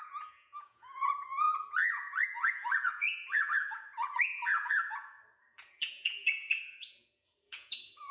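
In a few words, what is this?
shama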